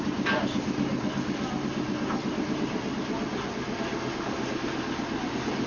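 A steady engine-like running sound with a fast, even low pulsing, under faint voices.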